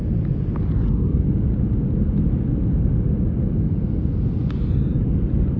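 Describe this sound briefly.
Steady low rush of water pouring through a dam spillway, with wind buffeting the microphone.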